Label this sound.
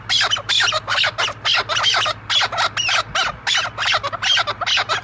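chukar partridge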